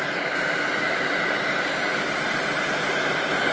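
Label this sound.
hot-air blower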